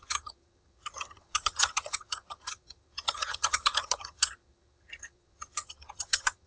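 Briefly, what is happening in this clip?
Computer keyboard typing in quick bursts of keystrokes with short pauses between them.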